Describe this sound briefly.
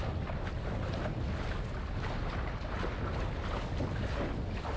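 Wind buffeting the microphone over the steady rush and slap of water along the hull of an RS600 dinghy sailing fast upwind.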